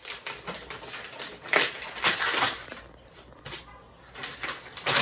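Tissue paper and a paper gift bag rustling and crinkling as presents are pulled out and unwrapped, in a few short spells, the loudest near the end.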